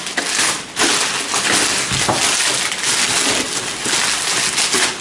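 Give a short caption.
Thin plastic packaging bag crinkling and rustling in irregular bursts as it is pulled off a robot vacuum cleaner.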